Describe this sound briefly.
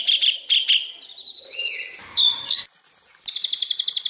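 Songbirds singing.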